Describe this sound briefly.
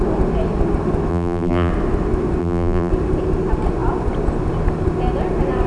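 Indistinct voices of people talking over a steady low hum.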